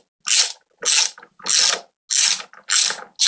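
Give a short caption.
Hand socket ratchet backing out fasteners under the hood.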